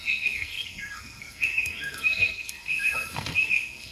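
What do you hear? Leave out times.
Outdoor forest ambience: a steady high insect drone throughout.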